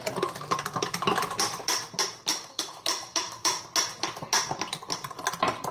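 Spoon stirring fast in a glass of cold milk and iced-coffee powder, clinking against the glass in quick sharp strikes that settle into a steady beat of about three a second. The fast stirring whips up the foam layer on the drink.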